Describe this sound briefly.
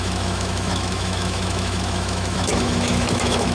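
A steady, low, mechanical hum like an idling engine, broken by a few sharp clicks.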